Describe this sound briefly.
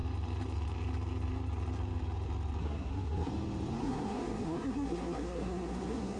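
Drag race car engines idling with a deep, pulsing rumble.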